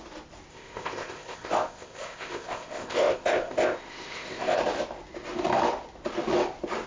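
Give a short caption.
Laces being untied and pulled loose through the eyelets of new football boots: irregular short rustling, scraping pulls with a couple of sharper snaps.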